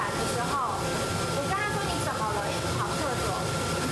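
Commercial kitchen exhaust hood fan running: a steady low rumble with a constant high whine, under conversation.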